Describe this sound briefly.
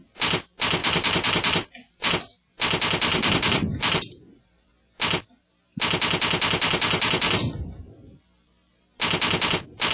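Computer keyboard typing: bursts of quick keystrokes separated by short pauses.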